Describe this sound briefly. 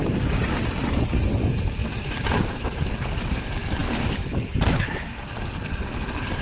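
Mountain bike riding fast downhill over loose gravel and rock: tyres crunching and the bike clattering over bumps, under heavy wind rumble on the camera microphone.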